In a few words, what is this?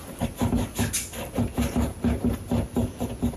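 paintbrush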